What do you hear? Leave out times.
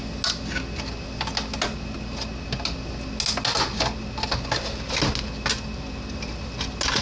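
Irregular clicks and light knocks of a Gallagher MBX2500 fence charger's plastic case and circuit boards being handled and pulled apart.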